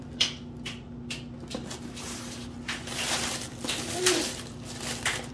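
Plastic wrapping and a nylon tote bag rustling and crinkling as they are handled, with scattered sharp clicks and a denser stretch of rustling in the middle.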